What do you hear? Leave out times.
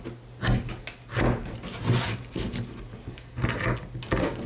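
Hand carving knife slicing and paring into a wood block.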